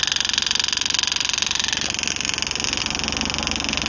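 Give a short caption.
Pneumatic power-assist engraving handpiece (Lindsay) hammering a graver into a copper coin, a fast, steady buzzing that rises and falls in strength a few times as leaf cuts are pushed into the border.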